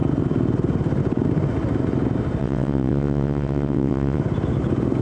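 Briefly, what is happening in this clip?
Motorcycle engine running steadily at an even speed, heard from on the bike, with a fast, even pulsing of the exhaust.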